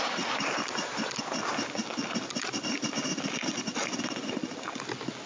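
Monkey Mania MM-F1816 Ghost Fountain, a 200-gram ground firework fountain, giving its ghost-strobe finale: a rapid, even rattling with a few sharp cracks. It dies away near the end.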